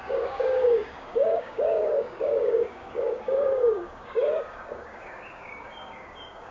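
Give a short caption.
Rock pigeons cooing.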